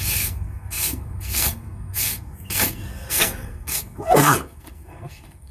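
Hand strokes scraping back and forth across an iron bar clamped in a bench vise, about eight rasping strokes in an even rhythm. The last stroke is the loudest and ends in a downward-sliding squeal.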